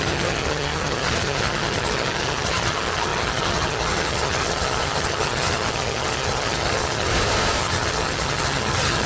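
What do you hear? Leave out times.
Waterfall water falling and rushing steadily, an even hiss with no breaks.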